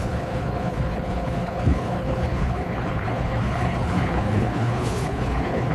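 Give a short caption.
MTR M-Train doors closing.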